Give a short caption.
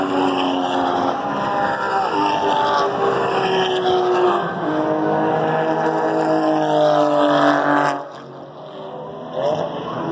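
Race car engines at high revs on a road circuit, the pitch sliding up and down as the cars pass.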